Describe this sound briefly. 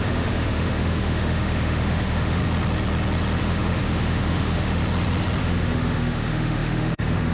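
2014 Honda CBR1000RR's inline-four engine idling steadily through a TSR slip-on muffler, with no revving. The recording is loud enough to clip and distort.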